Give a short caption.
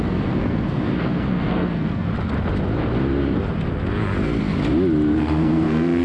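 Motocross bike engine heard from on board during a race, revving up and dropping back over and over as the rider accelerates and shifts through the gears.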